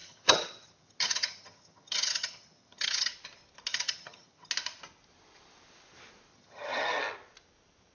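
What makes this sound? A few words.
ratchet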